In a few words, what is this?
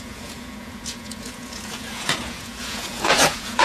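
handling noise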